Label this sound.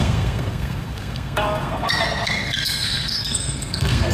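basketball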